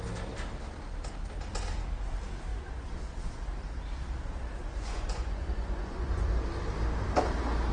Szewska, Srem - side street construction
construction workers renovating side of a building and installing insulation panels. i went towards this place intrigued by chirps of a bird that you can hear throughout the recording. a man walks up to me asking if a pet store is open on Saturday. (Roland R-07 internal mics)